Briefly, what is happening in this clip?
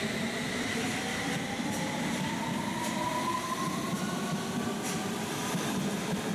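London Underground trains at a subway platform. A Central line train accelerates away with its traction-motor whine rising in pitch over rail and wheel noise.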